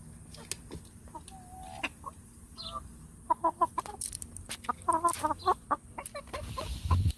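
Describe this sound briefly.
Dominique hens clucking in several short runs of quick, repeated notes, with pauses between the runs.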